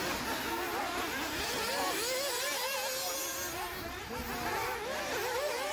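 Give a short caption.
Several nitro RC off-road cars' small glow-fuel two-stroke engines running together, their high buzzing pitches overlapping and constantly rising and falling as the cars accelerate and back off around the track.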